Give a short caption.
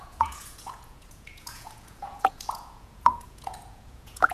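Water drops falling one at a time into still water.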